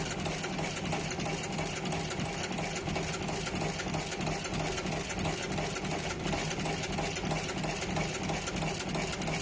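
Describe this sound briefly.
Radial insertion machine running, its head cycling rapidly as it inserts LEDs from a taped feed into a circuit board: a fast, even mechanical clatter.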